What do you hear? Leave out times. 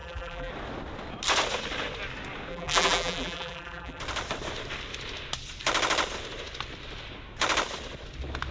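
Rapid automatic fire from a Japanese Type 99 light machine gun.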